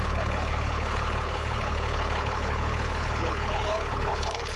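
Diesel pickup truck engine idling steadily with an even low rumble. A brief click about four and a half seconds in.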